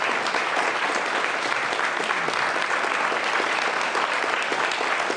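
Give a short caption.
Applause from a small crowd: many hands clapping in a dense, steady patter.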